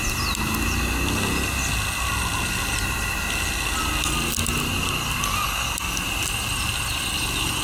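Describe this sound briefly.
Outdoor ambience.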